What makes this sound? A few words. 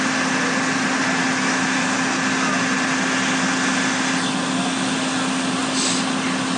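engine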